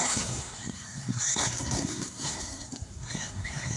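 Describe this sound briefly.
Radio-controlled monster truck's motor whining, its pitch rising and falling over and over as the throttle is opened and closed, with tyre and gravel noise underneath.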